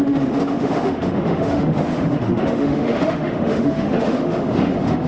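Coaches of a train hauled by a Great Western Railway pannier tank steam locomotive rolling past close by, a steady rumble of wheels on the rails.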